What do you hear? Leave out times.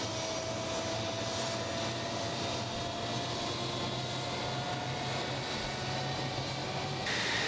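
F-35A Lightning II jet engines, Pratt & Whitney F135 turbofans, running at ground idle on the ramp: a steady rush with a high turbine whine.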